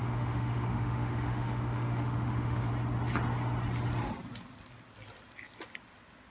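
A low, steady electrical hum that cuts off abruptly about three and a half seconds in, leaving only a few faint clicks.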